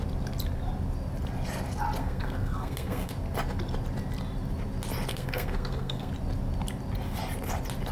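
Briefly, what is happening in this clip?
Close-miked mouth sounds of biting into and chewing peeled rambutan.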